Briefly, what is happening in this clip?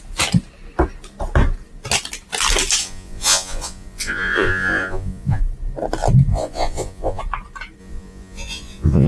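Foil wrapper of a 2019 Bowman Chrome baseball card pack crinkling and being torn open by hand.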